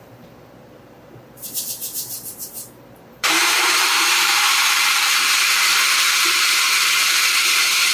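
A short run of quick rattling clicks, then a Nutribullet blender motor starts and runs steadily for about five seconds, blending peanuts, dried chillies and water into a purée, and cuts off sharply near the end.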